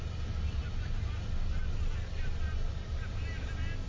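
Steady low rumble of a car's engine and road noise, heard inside the cabin while driving.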